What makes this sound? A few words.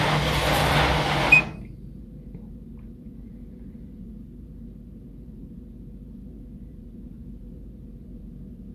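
vending machine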